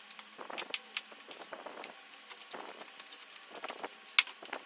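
Staples being pried out of a chair's plastic seat pan to strip its fabric cover: irregular small metal clicks and scrapes, with one sharper click near the end.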